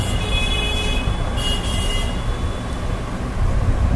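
Background road traffic: a steady low rumble, with two short high-pitched squeals in the first two seconds.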